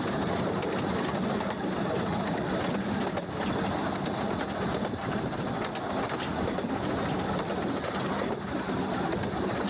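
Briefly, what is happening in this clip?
15-inch gauge steam-hauled passenger train running steadily, heard from one of its carriages: the continuous clatter and rattle of wheels on rail and coaches, with many small clicks.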